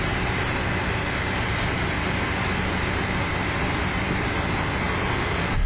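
Steady room noise and microphone hiss with a faint low hum, even throughout with no distinct events; the e-cigarette puff and exhale make no sound that stands out above it.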